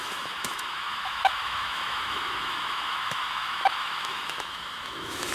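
Radio-telemetry receiver hissing with static, with two short beeps about two and a half seconds apart: the regular pulses from the radio transmitter on a timber rattlesnake being tracked.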